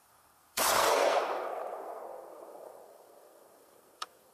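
A single rifle shot from a 20-inch-barrelled 5.56 NATO AR-15 about a second in, its report echoing and fading away over about two seconds. A short sharp click follows near the end.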